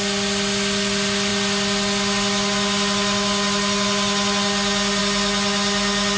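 Haas VF-2SS CNC mill cutting aluminium with a Tas rougher end mill, its spindle at about 11,460 rpm giving a steady, even whine over the hiss of the flood coolant spray.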